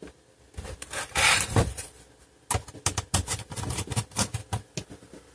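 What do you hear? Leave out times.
Plastic case of an HP Pavilion 15 laptop being handled and tipped over: scattered clicks and taps.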